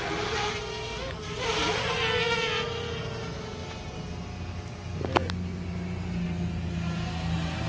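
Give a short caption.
Blade 200 QX quadcopter's brushless motors and propellers buzzing in flight, the pitch rising and falling repeatedly as the throttle is worked, with several brief louder surges.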